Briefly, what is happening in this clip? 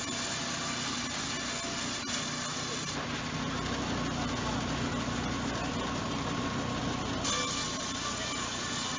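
Sawmill machinery running with a steady hum.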